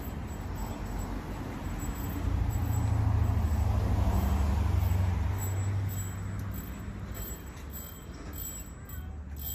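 Street traffic: a motor vehicle's engine rumbles past, swelling from a few seconds in and fading away after about six seconds.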